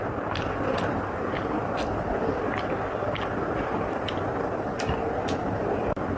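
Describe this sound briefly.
Close-miked chewing of a mouthful of rice and cabbage, with soft scattered clicks through it.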